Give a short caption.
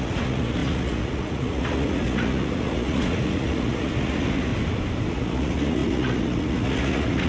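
A JR Freight train rolling past: a steady rumble of steel wheels on rail, with irregular clicks as the wheels cross rail joints.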